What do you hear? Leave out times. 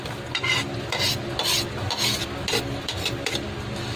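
Chopped garlic frying in melted margarine in a wok, with a metal spoon scraping and clinking against the plate and the pan.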